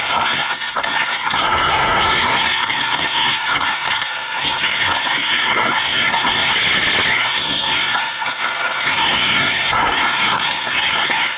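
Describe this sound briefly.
Loud, steady rushing of wind and choppy sea water against a sea kayak's deck, heard through a camera mounted on the deck.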